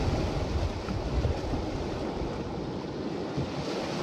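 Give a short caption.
Small waves washing in over a shore of rounded boulders.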